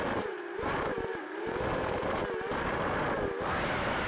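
Brushless motors and propellers of an FPV racing quadcopter (Sunnysky 2204 motors) whining, heard through the onboard camera with wind noise over the microphone. The pitch rises and falls with the throttle and drops away briefly twice in the first second and a half, then twice more, shorter.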